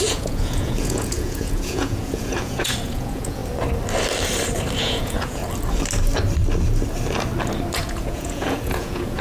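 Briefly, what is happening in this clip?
Close-miked eating: biting and chewing pieces of curried meat with rice, with many sharp crunching clicks throughout.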